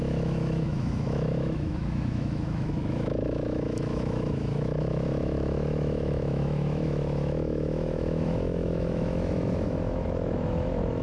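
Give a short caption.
Yamaha WR250F dirt bike's single-cylinder four-stroke engine running under load on a trail ride, its pitch rising and falling again and again as the throttle is opened and rolled off.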